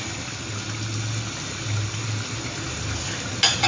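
Mutton curry sizzling in an aluminium pot on a gas burner, a steady hiss, with a ladle stirring it at the start and a brief clatter near the end.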